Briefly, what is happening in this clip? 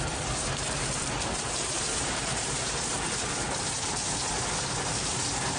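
Water spraying from a garden hose nozzle and spattering onto a sailboat's deck: a steady, rain-like splashing.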